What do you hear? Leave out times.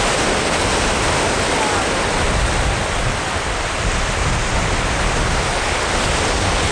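Small waves breaking and washing up the shore: a steady, loud hiss of surf.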